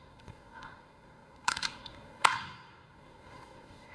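Laptop keyboard keystrokes: a short cluster of taps about one and three-quarter seconds in, then one sharper clack half a second later that rings briefly in the room.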